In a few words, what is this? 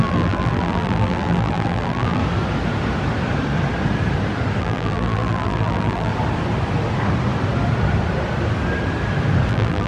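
siren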